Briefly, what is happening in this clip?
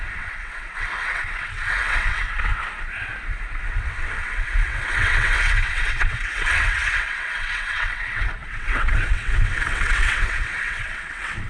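Skis scraping and hissing across snow through a run of turns.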